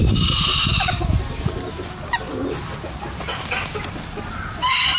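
Chicken calling: a drawn-out call at the start and another near the end, with a quieter stretch between. A soft, scratchy low rustle runs under the first call.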